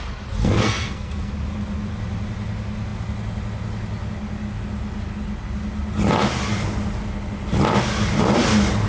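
1973 Ford Bronco's 408 stroker V8 idling steadily through its custom exhaust. There is a quick rev about a second in, and three more throttle blips in the last three seconds.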